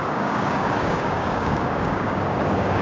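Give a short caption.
Multi-lane highway traffic.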